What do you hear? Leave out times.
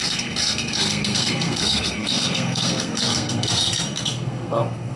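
Threaded stainless steel mounting fitting being unscrewed from the base of a kitchen faucet.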